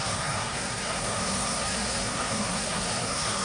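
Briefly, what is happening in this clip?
New Holland CX combine harvester running steadily while threshing maize through a Geringhoff corn header.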